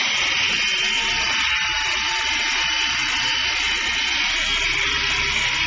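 H-Q Alacrity 820 three-channel RC toy helicopter in flight: a steady, high-pitched whine from its small electric motors and spinning rotor blades.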